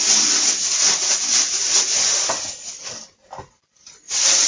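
Rustling and crinkling of plastic film as a chilled piece of dough is handled and unwrapped, with small handling clicks; the sound drops out for about a second past the middle.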